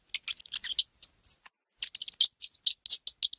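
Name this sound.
animal chirping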